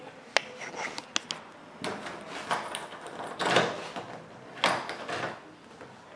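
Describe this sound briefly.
A door and its knob being handled: irregular clicks, knocks and short scrapes. The door has been screwed shut.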